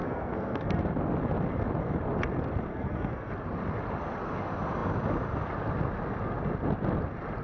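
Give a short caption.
Wind buffeting the microphone of a camera moving along a road: a steady, heavy rushing noise.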